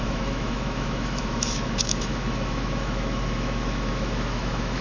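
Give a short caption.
Steady low machine hum in a workshop, with a few light knocks as cast turbine housings are handled on the bench.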